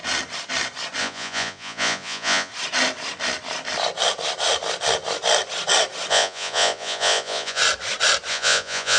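Japanese-style pull saw cutting into a curly teak board by hand, in quick even strokes about four a second.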